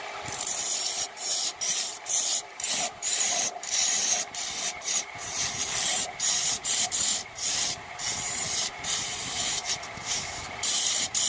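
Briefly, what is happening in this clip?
Wood lathe running with a steady hum while a hand-held turning tool cuts into the spinning wood, a rough scraping hiss that breaks off and resumes many times as the tool bites in and lifts away.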